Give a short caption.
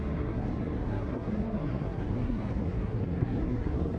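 Steady road and wind noise from a car driving at highway speed, a constant low rush with no change in pitch.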